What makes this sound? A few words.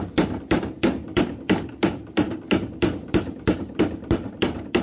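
hammer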